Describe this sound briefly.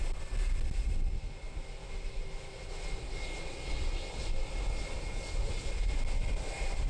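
Airbus A320-232's IAE V2500 turbofans running with a steady whine at low power.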